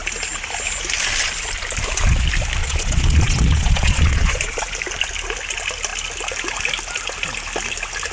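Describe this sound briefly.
Steady trickling water, an even hiss of running water.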